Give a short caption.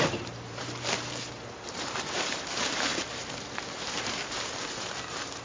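Rustling and crinkling of a disposable adult diaper's plastic outer shell, in a run of swishes as it is unfolded and smoothed flat by hand.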